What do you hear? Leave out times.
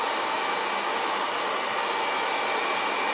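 Handheld hair dryer with a diffuser attachment blowing steadily while drying curled hair.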